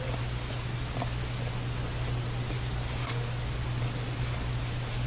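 Baseball cards being thumbed through and slid off a stack, faint scattered ticks with one sharper click about three seconds in, over a steady low hum.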